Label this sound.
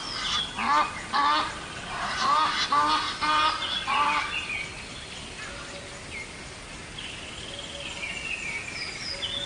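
goose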